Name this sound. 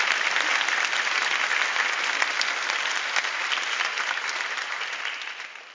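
audience applause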